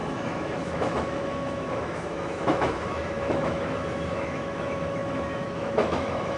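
Moscow Metro Ezh-series electric train running at speed, heard from inside the car: a steady running noise with a held whine, and the wheels clicking over rail joints about a half, two and a half and five and a half seconds in.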